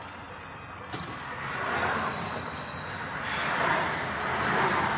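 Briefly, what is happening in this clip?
Road traffic passing through a railroad crossing, heard from inside a car.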